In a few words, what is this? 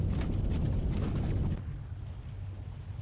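wind noise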